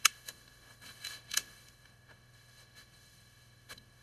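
Handling noise close to the microphone: one sharp click about a third of a second in, then a few fainter clicks and knocks in the next second or so, over a faint steady outdoor background.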